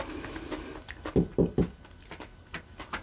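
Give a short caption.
A man chewing a bite of a chocolate ghost scorpion hot pepper pod, with crunching bites in short clusters and breathing between them.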